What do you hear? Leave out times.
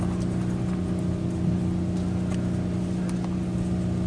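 An engine running steadily at one constant pitch, with a few light knocks and rustles of hand handling over it.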